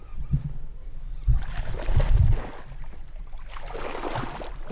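A hooked bass thrashing and splashing at the water's surface, in two bursts of splashing about two and four seconds in, with dull low thumps.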